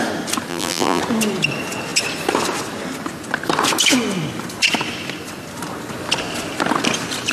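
Tennis rally on a hard court: the ball is struck by the rackets about every second and a half, with fainter ball bounces between the strokes. A short grunt that falls in pitch comes with several of the shots.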